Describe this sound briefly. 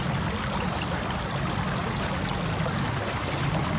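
Shallow creek water running steadily, with water sloshing in and out of a plastic gold pan as it is dipped and shaken in the current to wash off light sand, and a few faint clicks of gravel in the pan.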